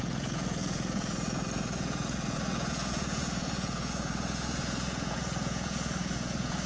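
Caterpillar 320D2 hydraulic excavator's diesel engine running steadily with a fast low pulse while the machine works its boom and bucket digging into loose limestone; the sound eases slightly about halfway through.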